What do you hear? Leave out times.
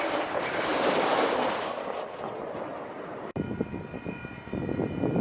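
Freight train running past with rumble and wheel clatter.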